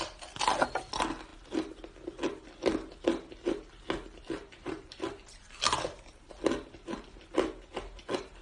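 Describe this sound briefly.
Sticks of hard ice being bitten off and chewed.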